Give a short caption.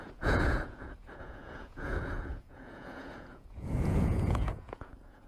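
Heavy breathing of a rider close to the helmet-mounted microphone, several long loud breaths in and out.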